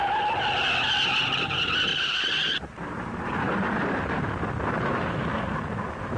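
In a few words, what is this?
tire squeal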